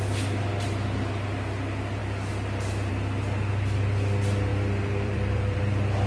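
A whiteboard duster wiping a whiteboard in a few short swishes, over a steady low electrical hum, which is the loudest thing throughout.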